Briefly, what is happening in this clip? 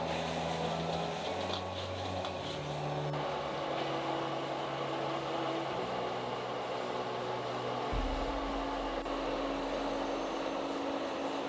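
High-output gas wok burner running at full flame with a steady roar, under stir-fry sizzling in the wok and a few metal clinks of the ladle.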